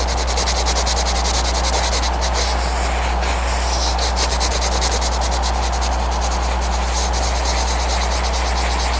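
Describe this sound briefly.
A colored pencil shading on paper in quick, closely spaced strokes, a steady scratchy rubbing.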